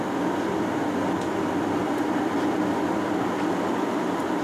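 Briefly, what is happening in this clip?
Steady, low background hum of room tone with a few faint, light clicks from small parts being handled.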